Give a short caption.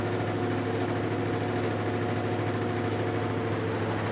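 Mabe Kraken top-load washing machine in its spin cycle, the drum and motor running steadily at top spin speed with an even hum.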